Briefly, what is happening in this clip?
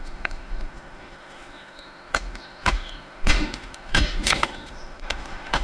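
Hatchet splitting firewood into kindling on a wooden stump chopping block: the blade is set in the wood and the two are knocked down together onto the block, giving sharp knocks of wood and steel.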